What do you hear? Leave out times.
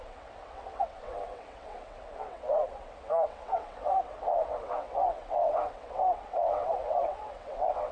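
Barnacle geese calling from a roosting flock.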